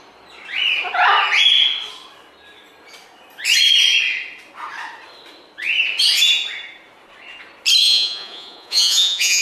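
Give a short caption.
Parrots calling.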